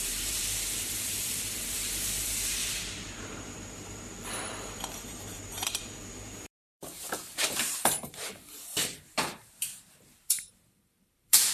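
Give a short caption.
Metal parts of a slingshot rifle being handled, giving sharp clicks and knocks.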